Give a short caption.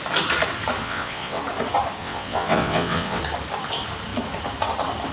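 Rabbits chewing soft, wet soursop fruit: many small irregular wet clicks and smacks.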